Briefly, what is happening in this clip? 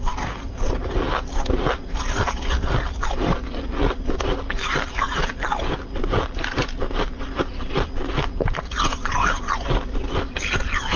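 Freezer frost being bitten and chewed: close, continuous crunching made of many small crackling clicks, without pause.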